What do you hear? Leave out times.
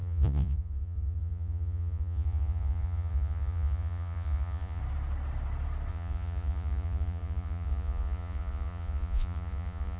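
The diesel engine of a 50-ton rotator tow truck running steadily, a low, even hum that stays constant throughout.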